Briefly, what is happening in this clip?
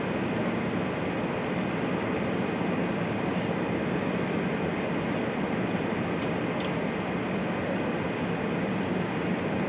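Steady cabin noise inside an Airbus A380-800 on final approach, heard at a window seat over the wing: an even rush of airflow and engine sound. A few faint clicks come through.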